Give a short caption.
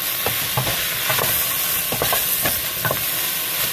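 Chicken pieces with ginger and onion sizzling as they sauté in a stainless steel stockpot, with a wooden spoon scraping and knocking against the pot as they are stirred.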